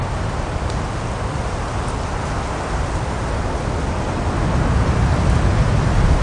Casuarinaceae, The sound of the wind moving the leaves, Sound of the waves, Zoom H6 M/S